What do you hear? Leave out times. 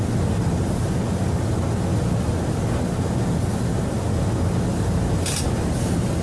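A steady low hum.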